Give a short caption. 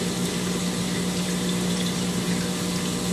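Steady hum of an aquarium system's water pump with water running through it: an unchanging low tone over a constant hiss of flowing water.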